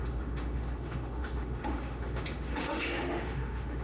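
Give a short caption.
Spoon clinking and scraping in a cooking pot while food is dished out.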